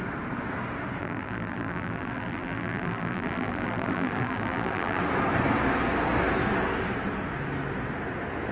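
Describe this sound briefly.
Steady background din, swelling and easing slowly, with a few faint clicks.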